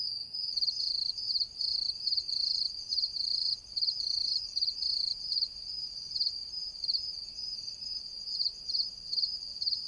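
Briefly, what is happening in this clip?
Crickets chirping in a steady, even rhythm at night.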